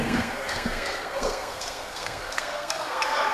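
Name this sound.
basketball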